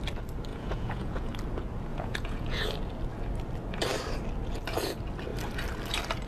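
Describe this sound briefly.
Raw whole shrimp being peeled by hand close to the microphone: the shells crackle and snap in quick, irregular clicks, with chewing in between.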